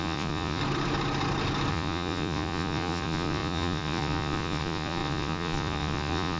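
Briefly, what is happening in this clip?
Heavy diesel engine idling steadily.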